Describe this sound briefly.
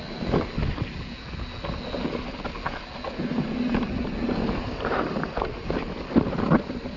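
Mountain bike riding fast down a dirt trail: continuous tyre roll on dirt and wind on the microphone.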